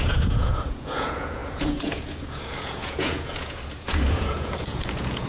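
A metal door's push handle clunking as the door is pushed open, with a sudden thud about four seconds in, and a few sharp clicks before and after it.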